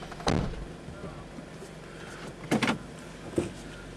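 A car's passenger door shutting, heard from inside the cabin as one sharp knock about half a second in; a few softer knocks and clicks follow near the end.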